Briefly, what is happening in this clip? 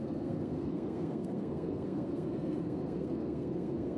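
Steady low drone of a jet airliner's passenger cabin in flight, engine and airflow noise heard from inside, holding an even level throughout.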